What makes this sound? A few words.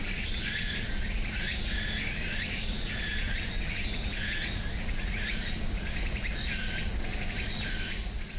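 insects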